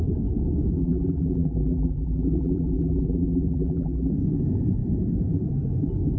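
Steady low rumble of water and streaming air bubbles from air-fed diving helmets, muffled by being recorded underwater.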